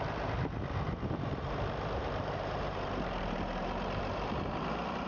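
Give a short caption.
1975 John Deere 4630 tractor's turbocharged six-cylinder diesel engine running steadily while the tractor is driven.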